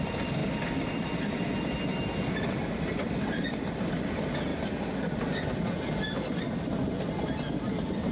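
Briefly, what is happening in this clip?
Narrow-gauge steam locomotive running.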